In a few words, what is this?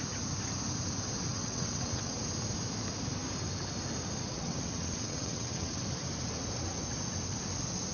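insects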